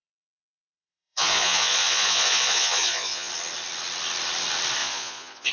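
Cordless electric ratchet running as it backs out a Torx screw holding the third brake light. It starts abruptly about a second in, eases off after a couple of seconds, and a sharp click comes just before it stops.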